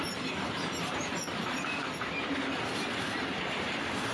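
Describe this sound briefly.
Freight train of covered sliding-wall wagons rolling past: steady rumble of wheels on the track with clickety-clack over rail joints and a few short, faint wheel squeals.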